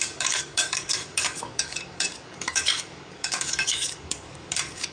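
Metal spoon scraping and clinking against a steel mixer-grinder jar, many short irregular scrapes and knocks, a few a second, as ground spinach puree is scraped out into a bowl.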